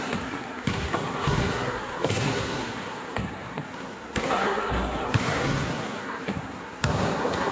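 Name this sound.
basketball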